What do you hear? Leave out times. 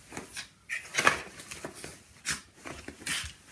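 Small dog scrabbling and rustling in a fabric dog bed and on a hardwood floor.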